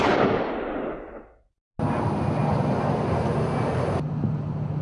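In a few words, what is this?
gunshot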